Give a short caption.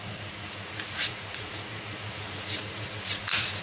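Oracle card deck being shuffled by hand: a few soft card slaps and swishes.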